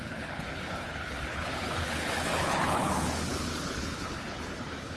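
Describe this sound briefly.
A vehicle passing on the street.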